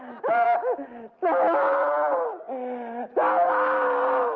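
A man wailing in exaggerated mock pain, about four long drawn-out cries in a row.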